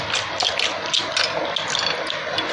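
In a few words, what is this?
cutlery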